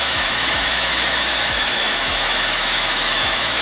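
Handheld hair dryer blowing a steady rush of air as it dries freshly gelled hair to give it height. The sound stops abruptly just before the end.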